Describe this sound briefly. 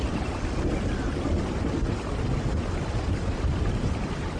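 Forest stream: water rushing steadily, with uneven low surges and rumbling.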